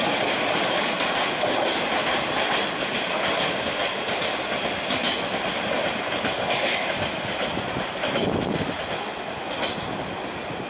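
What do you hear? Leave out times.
Nishitetsu 3000 series electric train pulling away from a station. Its traction motors give a rising whine as it accelerates, and the wheels clack over rail joints as the cars pass.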